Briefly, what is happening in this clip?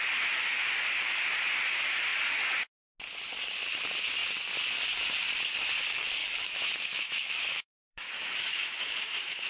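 A chainsaw revving up and down over and over as it cuts fallen trees.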